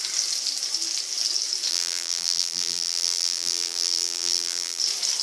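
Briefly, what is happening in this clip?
Rice-flour-coated pomfret shallow-frying in hot oil in a tawa: a steady sizzle with scattered crackles and pops.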